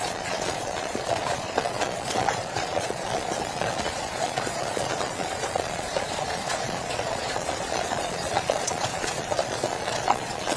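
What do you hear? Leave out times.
Hooves of a team of carriage horses clip-clopping steadily on the road as they pull a horse-drawn state coach, over the continuous rumble of the coach's wheels.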